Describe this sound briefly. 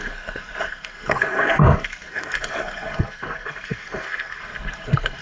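Underwater sound through a camera's waterproof housing.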